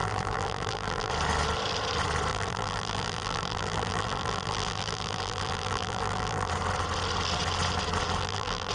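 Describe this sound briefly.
Vehicle engine running while driving, with steady wind and road noise on the microphone.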